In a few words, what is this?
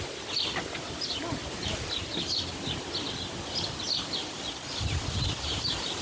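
bird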